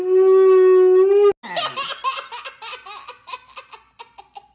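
A woman holding one loud, steady vocal note for about a second and a half, cut off abruptly, then a young girl's laughter in quick bursts that gradually slow and fade out.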